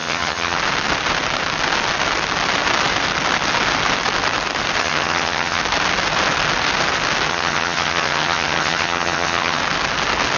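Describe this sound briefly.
Steady rain falling, a dense, even hiss.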